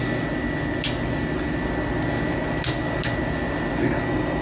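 A steel pick clicking against the metal group head of an espresso machine as it is wedged in to pry out the old rubber gasket: three sharp clicks, one about a second in and two close together near three seconds, over a steady low hum.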